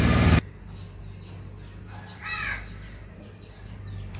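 A vehicle engine running loudly, cut off abruptly less than half a second in. Then small birds chirp over and over, and a crow caws once midway.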